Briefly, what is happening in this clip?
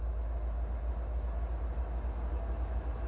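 A light-engine consist of CN diesel locomotives passing close by with no train behind, a steady heavy engine rumble that grows louder as the units go past.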